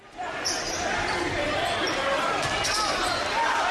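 Live game sound in a basketball gym: a basketball bouncing on the hardwood court amid the chatter of the crowd and players.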